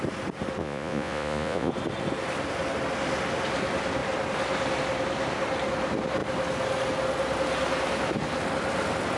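A boat's engine running steadily with a constant droning tone, mixed with wind rushing over the microphone.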